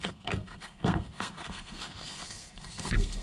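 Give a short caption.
Close handling noise of a wiring cable being tucked under floor carpet and along plastic door-sill trim: irregular rustling, scraping and sharp plastic clicks as the trim is pressed and fitted.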